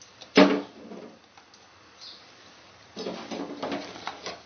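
A steel slotted spoon knocks and scrapes against an iron karahi as fried pakoras are lifted out of the hot oil. There is one sharp clank about half a second in, then more scraping and clatter in the last second and a half, with the oil sizzling underneath.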